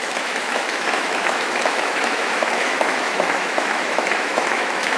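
A large audience applauding steadily: many hands clapping at once.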